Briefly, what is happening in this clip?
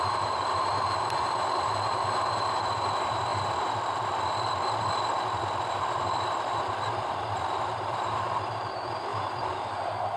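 Car driving up a paved mountain road.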